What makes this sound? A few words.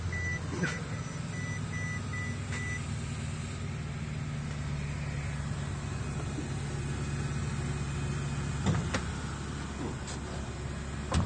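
car engine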